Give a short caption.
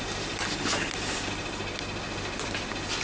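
A deck of cards being cut into packets by hand and the packets set down on a soft close-up mat: a handful of faint, short clicks and taps.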